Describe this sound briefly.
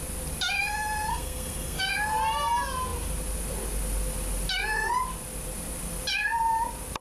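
Ginger kitten meowing repeatedly.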